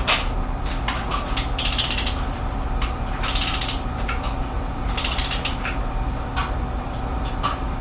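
Socket ratchet clicking in four short runs, each about half a second long, as a small cylinder-head bolt is tightened on a 3.7L Jeep PowerTech V6, turned down to 10 ft-lb.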